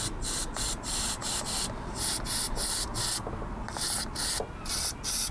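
Brisk back-and-forth scrubbing on a motorcycle brake caliper's exposed pistons, about three strokes a second with two short pauses, cleaning off grime and crud.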